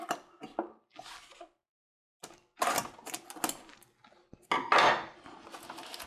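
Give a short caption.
Hands handling a cardboard retail box and unwrapping its plastic shrink wrap: scattered rustles and taps, a short gap.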